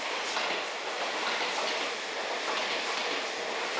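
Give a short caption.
Seibu 001 Series Laview limited express passing through a station at speed, its wheels clacking over the rail joints.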